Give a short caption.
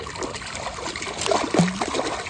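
A hooked trout splashing at the river surface as it is reeled in, in a run of short splashes.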